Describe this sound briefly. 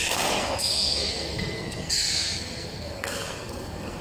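A badminton rally.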